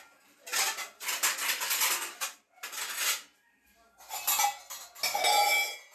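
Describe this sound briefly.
Stainless steel pots and plates clattering and clanking as they are handled and stacked: a string of irregular knocks, a few of them ringing briefly.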